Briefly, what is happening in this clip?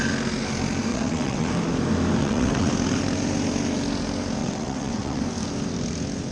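Several dirt-track race car engines running at speed, a continuous buzzing drone that swells and fades as the cars come around past the flag stand.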